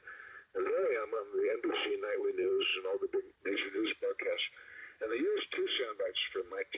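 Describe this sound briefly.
Speech only: a person talking continuously with short pauses, the voice sounding thin, like a phone or radio line.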